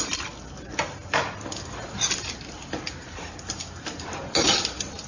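Metal spoon scraping and clinking against a skillet as seasoned ground beef is stirred, in irregular sharp knocks a second or so apart.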